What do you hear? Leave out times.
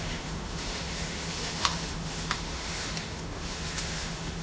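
Light rustling and crinkling of gift wrapping and a string-tied paper card being handled, with a few soft clicks, over a steady hiss.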